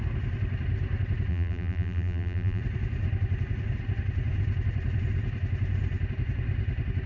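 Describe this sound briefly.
Suzuki King Quad 750 ATV's single-cylinder engine idling steadily.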